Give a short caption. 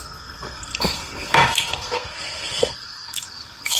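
Close-up mukbang eating sounds: chewing and mouth noises.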